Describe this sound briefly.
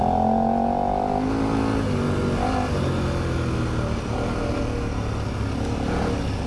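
Adventure motorcycle engine running over rough trail, its pitch rising and falling again and again as the throttle opens and closes, over a steady low rumble.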